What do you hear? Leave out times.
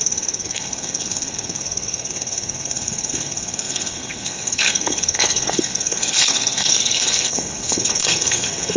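An insect trilling steadily at a high pitch, breaking off briefly a couple of times, over soft rustling of leaves and undergrowth.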